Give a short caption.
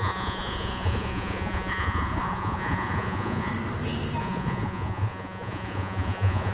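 JR Shikoku 2700 series diesel multiple unit pulling away from the station, its diesel engines working hard as it accelerates, the engine note climbing in steps.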